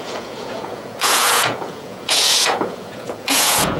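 Self-serve soda fountain dispensing in three short bursts about a second apart, each a half-second rush of liquid into a cup as different valves are pressed to mix several sodas.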